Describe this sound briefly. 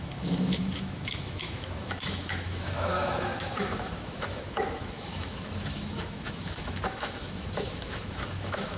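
Screwdriver tightening a screw on a ceiling fan's motor bracket: scattered small metallic clicks and scrapes at irregular intervals.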